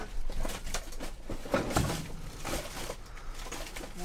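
Thin plastic trash bag crinkling and rustling, with packaged goods and boxes shifting and knocking, as a gloved hand rummages through the bag's contents.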